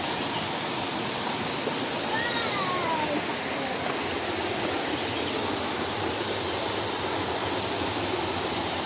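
Steady rush of flowing stream water, with a faint falling call about two seconds in.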